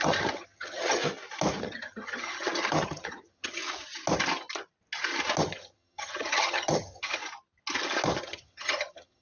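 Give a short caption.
Hand tools striking rock and gravel: irregular sharp clinks and clatters, several with a brief metallic ring. This is the sound of stone being chipped at a boulder that is being split by hand, with gravel raked and stones knocking together.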